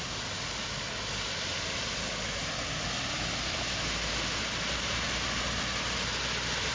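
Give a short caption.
Vehicles ploughing through deep floodwater, a rushing, churning noise of water and spray that grows louder.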